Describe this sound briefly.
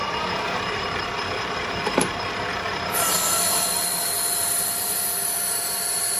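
Colchester Student lathe with a 3-horsepower motor.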